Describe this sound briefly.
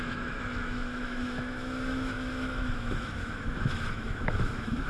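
Jet ski engine running at speed across choppy sea.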